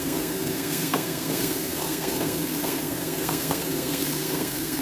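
Soya chunks and potatoes sizzling in oil and spice masala in a nonstick kadai, stirred with a wooden spatula that scrapes and taps the pan a few times. The masala is being dry-fried (kosha) with the soya and potatoes.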